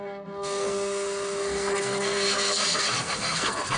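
CNC router's spindle running with the bit routing letters into a wooden board: a steady machine whine with the hiss of the cut, which comes in under a second in. It is not really loud.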